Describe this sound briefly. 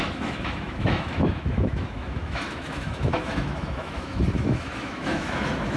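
Slow-rolling train of steel gondola cars: wheels clanking and knocking over rail joints.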